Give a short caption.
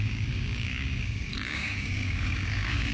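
Motocross dirt bikes running on the track.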